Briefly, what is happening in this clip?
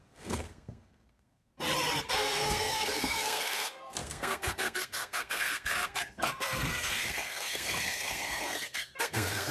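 Power tools on hardwood: a drill driving screws in quick bursts of clicking.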